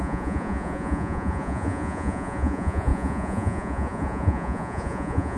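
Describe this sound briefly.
A large engine running steadily at low speed.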